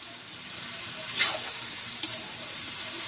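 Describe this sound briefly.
Sliced bottle gourd with sardines sizzling in a metal wok while a metal ladle stirs it.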